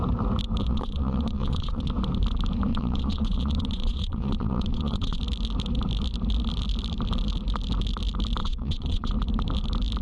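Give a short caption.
Wind buffeting the microphone with water rushing and splashing along the hulls of a Hobie Cat catamaran under sail.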